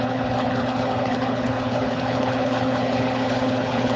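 Steady mechanical hum and whir, like a motor running, with one short tap about a third of half a second in.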